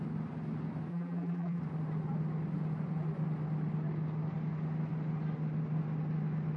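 A steady low engine hum on one unchanging pitch, over a haze of street noise.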